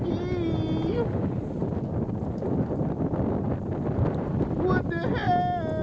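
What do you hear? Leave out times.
A loud, rushing noise like wind on the microphone.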